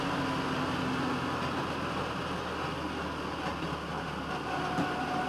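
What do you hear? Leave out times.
The engine of a rail vehicle runs steadily as it travels along the track.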